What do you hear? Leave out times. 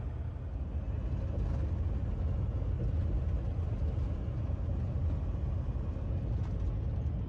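Steady low rumble of a semi truck driving, engine and road noise heard from inside the cab.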